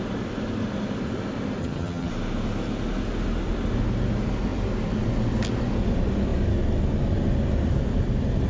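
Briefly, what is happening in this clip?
Steady low rumble of a car's engine and tyres on the road, heard from inside the cabin while driving, with a few faint ticks.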